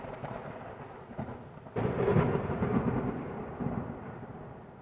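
Thunder with rain: a rumble dying away, then a second clap about two seconds in that rolls and fades.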